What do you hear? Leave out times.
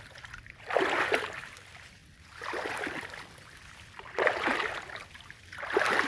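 Footsteps wading through shallow water and wet grass.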